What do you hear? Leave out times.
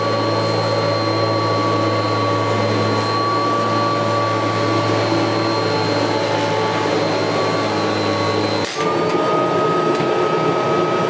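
Kirby Heritage 2 upright vacuum cleaner, fitted with a dirt meter, switched on and making one slow pass over carpet.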